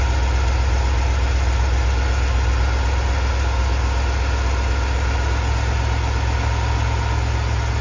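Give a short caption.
Ford 7.3-litre gasoline V8 starting after sitting about an hour.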